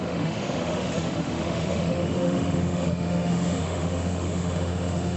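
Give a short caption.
Canadair amphibious water bombers' turboprop engines running under power as the planes skim low over the bay scooping water.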